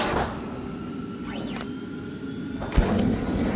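Intro logo sting made of whooshes and a sweeping tone, with a sudden low hit about two and a half seconds in followed by a bright shimmer.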